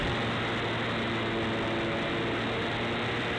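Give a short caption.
Motor and propeller of a Tech One Extra 330 model aerobatic plane, heard loud and close from its onboard wing camera with rushing airflow.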